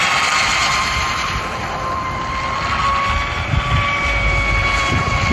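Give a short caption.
EPL-1 RC outrigger hydro's brushless electric motor and propeller whining steadily at high speed.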